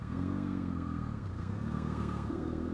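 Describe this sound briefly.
Crossfire RM250 dirt bike's engine under way.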